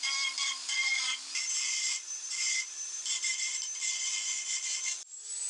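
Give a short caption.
A handheld rotary tool grinding the cut edges of a small 3 mm aluminium bracket clamped in a vise, deburring and rounding them off. There is a high motor whine with rough, uneven scraping where the bit bites.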